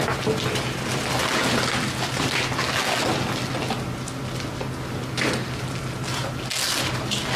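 Classroom room noise: scattered rustling, shuffling and clicks over a steady low hum, with a sharp click about five and a half seconds in and a brief loud noise a second later.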